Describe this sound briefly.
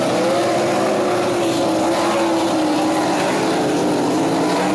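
Several winged sprint car engines running hard at once, the pitch of the pack rising and falling as the cars go around the track.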